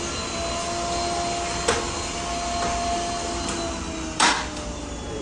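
Yeedi Vac Max robot vacuum running, a steady motor whine with fan and brush noise. A faint click about one and a half seconds in and a louder sharp click about four seconds in.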